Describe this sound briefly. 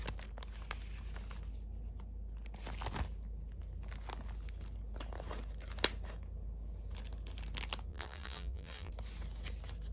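Paper and clear plastic pieces of a handmade junk journal being handled: cellophane and plastic sleeves crinkling and paper rustling, with scattered sharp clicks and taps.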